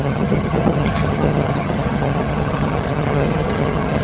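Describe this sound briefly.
Passenger train running, heard from inside the carriage: a steady rumble of wheels on track with a few sharp clicks.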